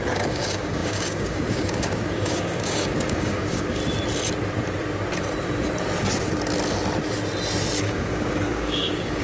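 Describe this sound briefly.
A spoon and fingers scraping and crunching thick frost inside a freezer, with many small scattered clicks, over a steady low hum.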